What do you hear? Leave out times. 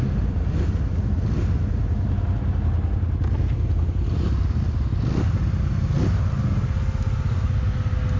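Quad bike engines running steadily in low gear.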